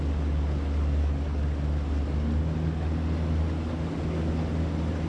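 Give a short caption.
A boat's outboard engine running steadily as the boat cruises, a constant low drone with a light wash of water and air noise over it.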